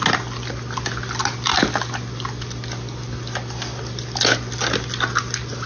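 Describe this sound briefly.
A German shorthaired pointer chewing and crunching dog treats, with sharp crunches and bites coming in irregular clusters and pauses between them. A steady low hum runs underneath.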